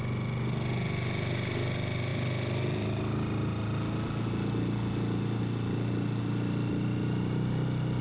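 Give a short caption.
Suzuki outboard motor running steadily while driving the boat.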